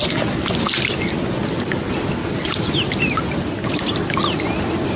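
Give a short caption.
Shallow muddy water splashing and sloshing as a catfish thrashes at the grassy edge of a ditch, with a run of sharp splashes and drips.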